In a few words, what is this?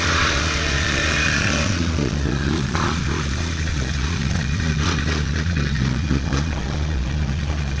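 ATV engine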